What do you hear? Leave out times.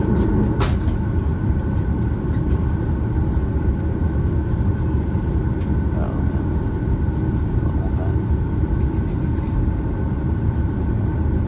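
Airbus A330-200 with Rolls-Royce Trent 700 engines taxiing, heard from inside the cabin at a window seat beside the engine. A steady low rumble runs under a faint, steady engine whine.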